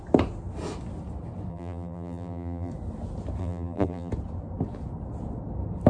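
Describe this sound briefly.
Leather cowboy boot heels striking a wooden floor as someone walks in them.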